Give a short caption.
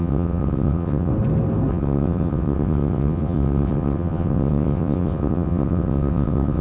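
Steady cabin noise inside an Airbus A220: an even, low rush with two faint steady tones above it.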